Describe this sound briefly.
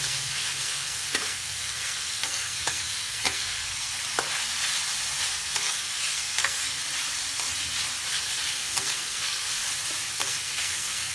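Pork and sliced ginger sizzling steadily in a steel wok as they are stir-fried.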